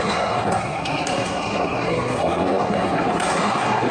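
Badminton rackets striking a shuttlecock in a rally: a few light, sharp cracks, with the loudest hit about three and a half seconds in, echoing in a large sports hall over background chatter from the neighbouring courts.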